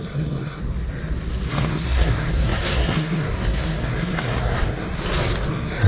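Steady insect chorus of forest crickets or cicadas: two unbroken high, shrill tones droning on together, with faint low rustling underneath.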